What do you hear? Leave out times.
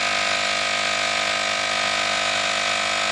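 Cordless handheld tire inflator (JM-8817) with its small compressor running steadily, pumping up a car tire toward its 40 PSI automatic cut-off: an even, unchanging drone.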